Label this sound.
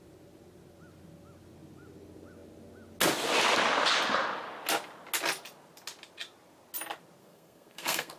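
rifle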